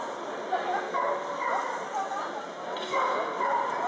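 Dogs yipping and whining in short high calls over the murmur of a crowd talking in a large hall.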